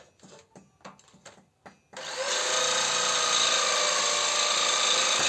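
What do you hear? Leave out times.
Makita electric jigsaw with a metal-cutting blade sawing a lengthwise slot in a metal tractor frame: a steady motor whine with the rasp of the blade cutting.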